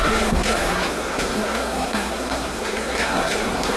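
Irregular light clicks and taps scattered through a quiet room, with a low thump about half a second in.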